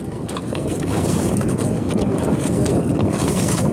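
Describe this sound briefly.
Wind buffeting the microphone, with water splashing and lapping from the strokes of a double-bladed kayak paddle.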